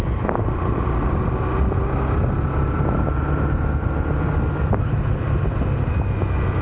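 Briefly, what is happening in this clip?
Honda CB125F's single-cylinder four-stroke engine running on the move, its pitch rising several times as it accelerates and changes gear.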